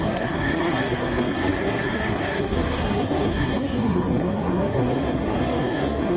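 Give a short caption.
Onboard sound of a kart cross racer's Honda CB500 motorcycle engine at racing speed, revving up and falling back again and again through gear changes and throttle lifts.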